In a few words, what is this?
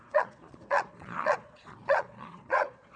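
dog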